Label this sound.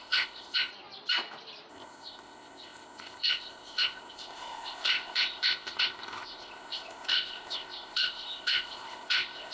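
guineafowl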